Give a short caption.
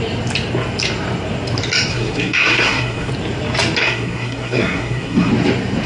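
Mouth sounds of someone eating chicken feet adobo by hand: chewing, with scattered small clicks and knocks of fingers and food against a ceramic plate.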